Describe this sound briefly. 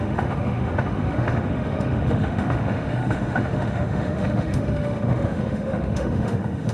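Ride in a motorised auto-rickshaw: a steady road rumble and rattle with a motor whine that drifts slowly in pitch.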